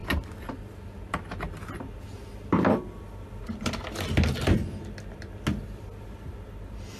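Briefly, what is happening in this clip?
Irregular metal clicks, knocks and rattles from a spanner working the bar nuts off a Stihl MS170 chainsaw and from the saw being handled.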